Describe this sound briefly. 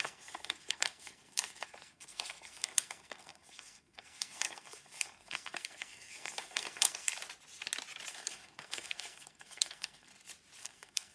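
A 35 cm square sheet of origami paper being handled and folded along its pre-creased lines: dense crinkling and crackling with sharp snaps as the creases are pressed.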